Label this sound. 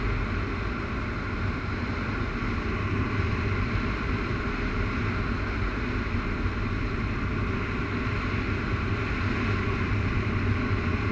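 wind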